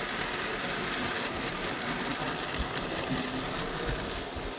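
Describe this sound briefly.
Model freight train running past on its layout track.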